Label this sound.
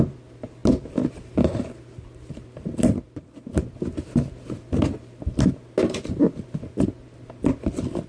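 slime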